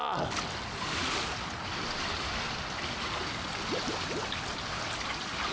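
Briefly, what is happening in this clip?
Pool water sloshing and lapping as a person swims.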